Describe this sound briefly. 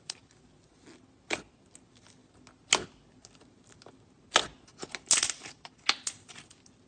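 Clay slime being squeezed, peeled and mixed by fingers in a plastic tub: scattered crackles and sharp pops.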